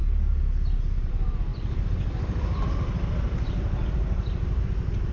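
Low, steady rumble of a slow vehicle ride, heard from a camera mounted on the vehicle, with faint short high chirps recurring about once a second.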